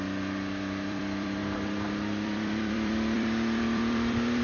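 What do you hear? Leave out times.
Porsche 911 GT2 RS's twin-turbo flat-six running hard at speed.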